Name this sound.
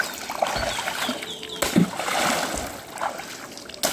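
pole splashing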